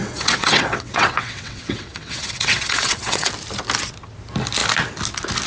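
Thin clear plastic crinkling and crackling in irregular bursts as clear acrylic stamp sheets and their cellophane packaging are handled.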